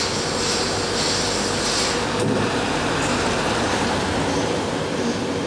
Porto, Rua de Miguel Bombarda - lavandaria olimpica
at the door of a laundry business. small room, a table for taking orders, one old, run-down, commercial washing machine doing it's cycle, puffing and steaming.